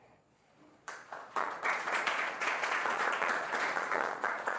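A group of people clapping: the applause starts about a second in, dense and steady, and dies away near the end.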